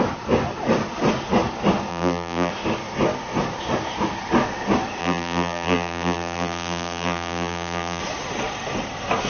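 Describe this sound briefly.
LMS Stanier Class 5 4-6-0 (Black 5) steam locomotive working a train away from the station.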